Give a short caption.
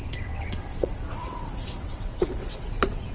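Small hand hoe working hard, clumpy garden soil: scattered light clicks and knocks.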